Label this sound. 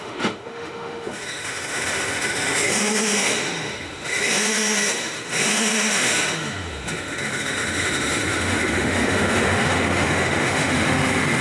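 engine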